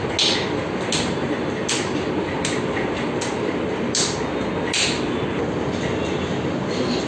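A toddler making about six short, sharp slaps at uneven intervals, over a steady low room background.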